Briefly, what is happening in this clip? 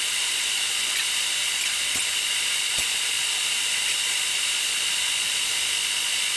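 Steady whooshing hiss of an electric blower fan running in a blacksmith's shop.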